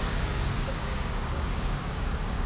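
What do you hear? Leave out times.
Road traffic on a busy city street: a steady low rumble of passing cars and buses.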